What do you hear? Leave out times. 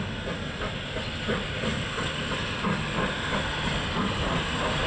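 Great Western Railway prairie tank steam locomotive drawing a short goods train past, growing louder as it approaches, with steam hissing and the wagons' wheels clicking and clanking over the rail joints as they roll by.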